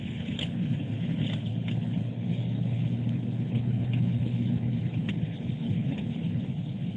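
Steady low outdoor rumble picked up by a nest-camera microphone, with a few faint short clicks.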